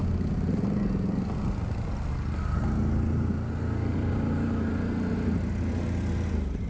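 ATV engines running steadily at low speed, with no revving.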